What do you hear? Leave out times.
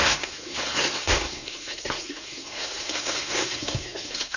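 A broom sweeping a packed-earth floor.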